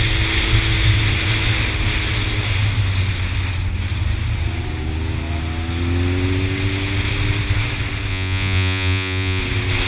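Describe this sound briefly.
Motorcycle engine running at road speed.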